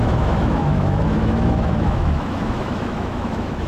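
Boat's outboard motor running at slow trolling speed, with water and wind noise around it; the engine sound weakens and gets a little quieter about two seconds in.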